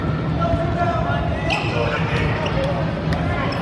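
Basketball bouncing on a hardwood gym floor as a player dribbles, a few separate knocks under the murmur of voices in the gym.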